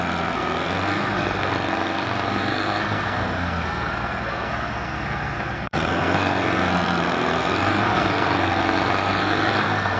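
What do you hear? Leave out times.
Small electric motor and gearing of a model tractor running steadily under load as it pulls a disc harrow through sand.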